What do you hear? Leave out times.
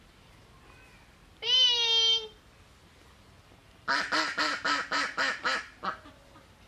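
Air let out of a rubber balloon through its pinched neck.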